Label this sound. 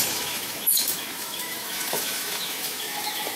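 bird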